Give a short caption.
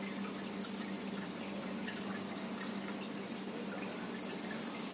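Shallow water running and trickling steadily, with many small drips and splashes, under a continuous high-pitched steady tone.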